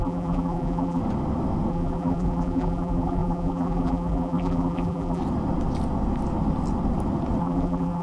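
Domestic cat chewing and licking a toy: faint, irregular small wet clicks, thickest in the middle and later part, over a steady low background hum.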